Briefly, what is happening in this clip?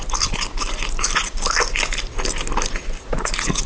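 A person chewing spicy tteokbokki close to the microphone: a steady run of small mouth clicks and smacks.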